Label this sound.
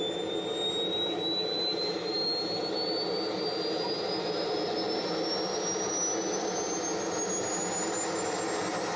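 model jet turbine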